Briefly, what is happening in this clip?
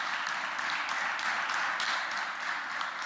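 Applause from a small group of people clapping.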